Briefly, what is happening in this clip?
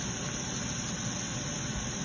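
Chicken and broccoli sizzling in a stainless steel sauté pan on a gas burner, over a steady low hum.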